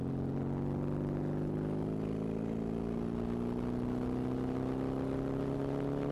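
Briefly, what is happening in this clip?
Boom trike engine heard from the rider's seat.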